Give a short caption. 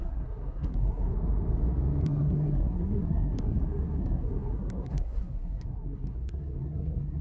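Toyota 86's flat-four engine humming under steady tyre and road rumble, heard from inside the car while driving.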